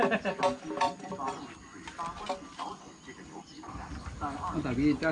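People talking indistinctly, with a couple of sharp knocks about half a second in.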